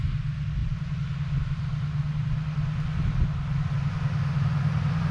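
Pickup truck towing an enclosed trailer, driving slowly toward the listener: a steady low engine hum, growing gradually louder as it approaches.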